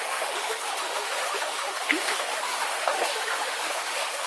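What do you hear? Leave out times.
Shallow river flowing over and around rocks: a steady rush of water with many small splashes throughout.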